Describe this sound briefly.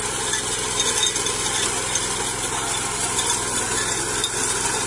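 Small single-cylinder petrol engine of a 10 HP mini power weeder running steadily as its 32-blade rotavator tills dry, cloddy soil.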